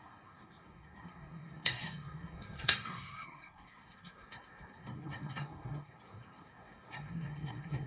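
A knife cutting through a crisp-baked cheese naan on a plate: two sharp clicks about one and a half and two and a half seconds in, then a run of light crackling ticks as the blade goes through the crust, over a faint low hum.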